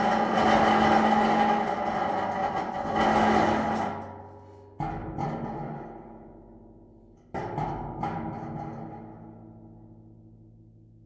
Contact mic on metal chair 3
Contact mic on metal chair 1
metal, contact-mic, scratch